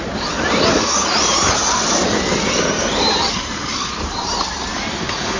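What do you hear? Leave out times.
Brushless electric RC cars driving hard over forest ground: motor and drivetrain whine rising and falling with repeated bursts of throttle, over a rough, steady rush of tyres on dirt and debris.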